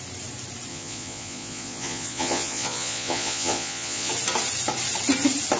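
Onion, tomato and green chilli masala sizzling in oil in a stainless steel kadai. From about one and a half seconds in, a metal spatula stirs it, scraping and knocking against the pan several times a second, and the sizzle grows louder.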